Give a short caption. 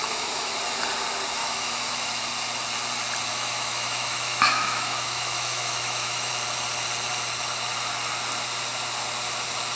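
Steady whooshing hiss with a low hum, from a small reef aquarium's pumps and filter running.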